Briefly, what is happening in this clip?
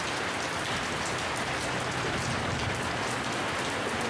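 Steady rain falling, with many single drops ticking sharply close by.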